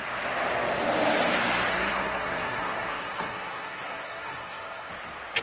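A vehicle passing by: a broad rush of noise that swells to its loudest about half a second in, then slowly fades. A single sharp click of a tool on metal comes near the end.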